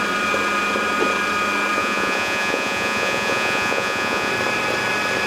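Electric stand mixer running steadily, its paddle beater kneading thick fish paste in a stainless steel bowl: an even motor whine with several held tones.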